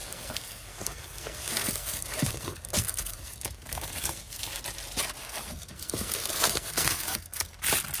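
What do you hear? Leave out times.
Crinkly material being handled and rustled, with irregular clicks and a few low knocks.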